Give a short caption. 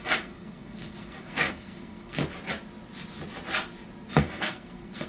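Kitchen knife chopping kale on a cutting board.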